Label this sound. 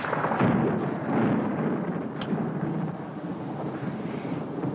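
rumble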